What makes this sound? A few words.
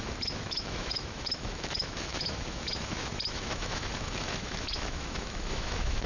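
bird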